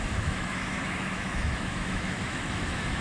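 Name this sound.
ocean waves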